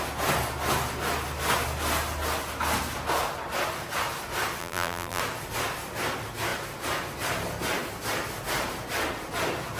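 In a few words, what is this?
rug scraping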